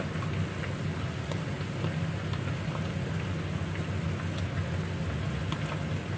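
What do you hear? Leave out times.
Chicken breast frying in a garlic sauce in a nonstick pan.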